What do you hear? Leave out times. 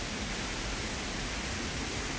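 Shallow forest stream running over rocks: a steady rushing of water.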